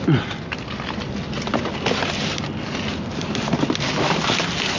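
Cardboard boxes and plastic rustling and scraping as someone rummages through a dumpster, with scattered small clicks and knocks. A brief loud sound sliding down in pitch comes near the start.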